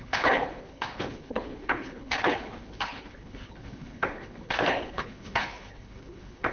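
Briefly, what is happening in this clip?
Celluloid table-tennis ball being struck by the bats and bouncing on the table during a long rally.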